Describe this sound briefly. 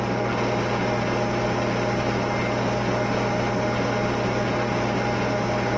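Canine underwater treadmill running: a steady machine hum from its motor and pump, with a constant wash of water noise over it.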